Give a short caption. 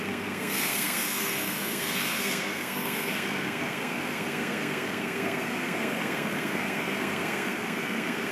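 Manitou MT732 telehandler's diesel engine running steadily as the machine manoeuvres and lifts a load of lumber.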